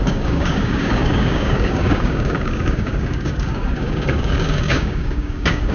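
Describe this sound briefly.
Busy town-street traffic noise.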